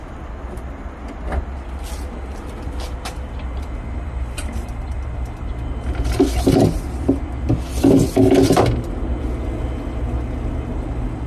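A chest freezer's removable wire storage basket being handled, rattling and knocking against the freezer in two short bursts of clatter a second or so apart, over a steady low hum.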